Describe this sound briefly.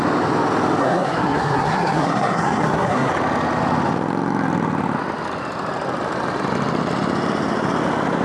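A line of motorcycles riding past one after another, the engine noise swelling and fading as each bike goes by, with a group of cruisers among them.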